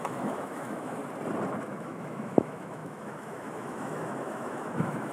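Sea waves washing steadily, with wind on the microphone. A single sharp click, rod or tackle handling, cuts through about halfway, with a couple of softer knocks around it.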